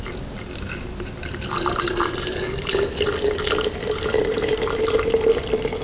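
Hot vinegar poured from a stainless steel saucepan through a funnel into a glass jar of blueberries, a faint liquid trickle that grows louder about one and a half seconds in. Under it runs a low tone that rises slowly in pitch as the jar fills.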